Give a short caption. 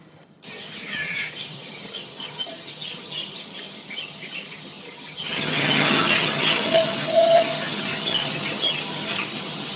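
Birds chirping over a steady outdoor hiss.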